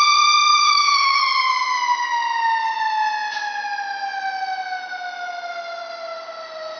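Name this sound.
siren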